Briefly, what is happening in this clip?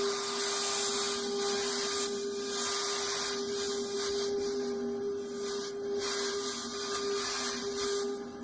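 DeWalt plunge router with a dome cutter running at a steady high whine while it is plunged over and over into Valchromat board to cut dimples.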